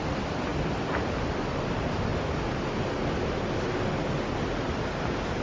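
Waterfall rushing, a steady even sound of falling water with no breaks.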